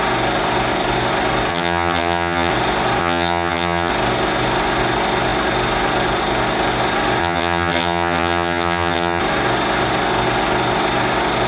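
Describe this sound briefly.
Film projector running: a steady mechanical whirr with an even low pulsing that does not change.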